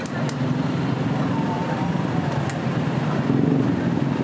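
Street traffic noise with a steady engine hum, and a few sharp clicks near the start.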